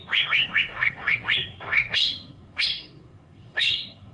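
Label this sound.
bird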